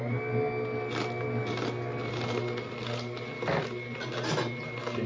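Electric vertical juicer running with a steady motor hum as celery stalks are pressed down the chute, cracking and crunching several times while the auger crushes them.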